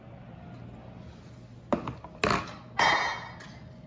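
Kitchenware clinking: after a quiet stretch, three sharp knocks come about half a second apart from halfway in. The last and loudest rings on briefly, like a metal bowl being set down or handled on a stone counter.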